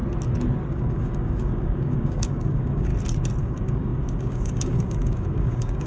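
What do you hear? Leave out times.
Steady engine and tyre rumble of a car driving on an open road, heard inside the cabin, with light rattling ticks throughout.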